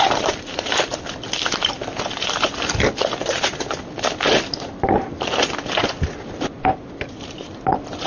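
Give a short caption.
Plastic packaging crinkling and rustling as glass mason jars are unwrapped by hand, with scattered sharp knocks throughout.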